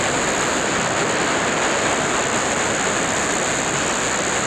Cape Tribulation, QLD, Australia - dusk on myall beach
sound from my film "Dusk To Evening On Myall Beach".
microphone was placed on the sand facing the forest which gives an odd sound to the recording.
recorded with an AT BP4025 into an Olympus LS-100.
Cape Tribulation QLD, Australia, 1 January 2014